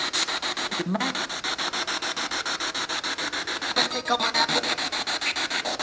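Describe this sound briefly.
Ghost-hunting spirit box sweeping through radio stations.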